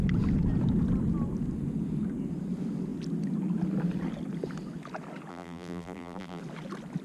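Kayak paddle strokes: water splashing and dripping off the paddle blades in many small splashes. Wind rumbles on the microphone at first and dies down about halfway through.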